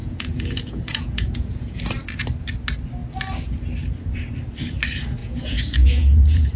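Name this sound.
fishing line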